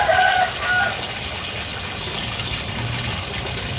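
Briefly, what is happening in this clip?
Roosters crowing several times over a steady trickle of running water.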